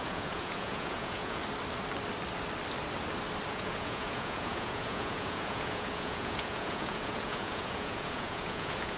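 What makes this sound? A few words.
rain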